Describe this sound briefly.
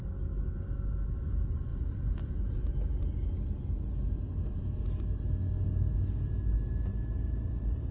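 Car cabin noise while driving: a steady low rumble of engine and tyres heard from inside the car.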